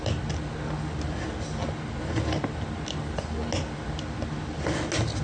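Cap being screwed onto a thin plastic water bottle: a few scattered sharp plastic clicks, the loudest about three and a half seconds in, over quiet room tone.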